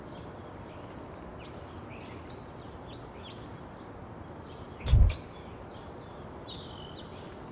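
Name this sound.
birds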